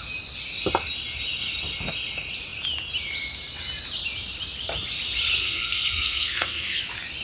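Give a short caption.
Dawn chorus of several songbirds in woodland: many overlapping chirps and short high songs.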